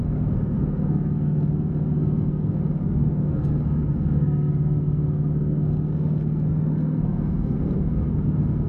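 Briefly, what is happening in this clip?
Cammed, supercharged V8 of a straight-piped Shelby GT500 droning steadily while cruising, heard from inside the cabin.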